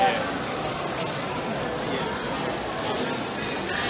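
Indistinct background voices and chatter over a steady din, with one voice briefly louder at the start.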